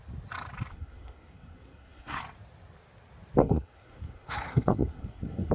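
A horse cantering on grass: dull, irregular hoofbeat thuds, the loudest a little before four seconds in, with three short hissing bursts about two seconds apart.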